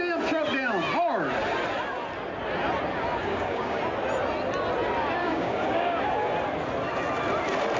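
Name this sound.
crowd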